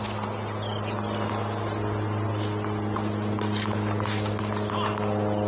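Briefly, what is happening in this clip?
A steady low electrical-sounding hum.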